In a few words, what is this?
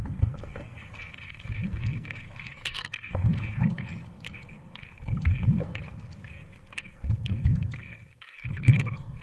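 underwater water noise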